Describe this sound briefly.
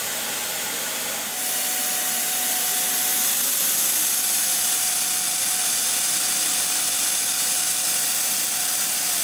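Dyson stick vacuum cleaner running, a steady rushing hiss with a steady whine, pulling vacuum on a restored Stewart vacuum fuel tank during a bench test with water.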